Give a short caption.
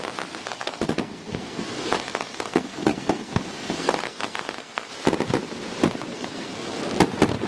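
A fireworks barrage: many shells bursting in rapid succession, with overlapping sharp bangs over continuous crackling.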